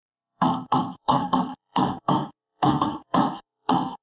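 A stylus knocking against the screen of an interactive smart board as letters are handwritten. About ten short, sharp taps come at an uneven pace, starting after half a second of silence.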